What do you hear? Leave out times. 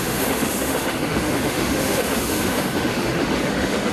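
Container freight train's loaded flatcars rolling past steadily, steel wheels running on the rails.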